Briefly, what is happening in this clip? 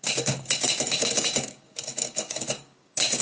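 Typewriter keys struck in quick runs as lines of text are typed.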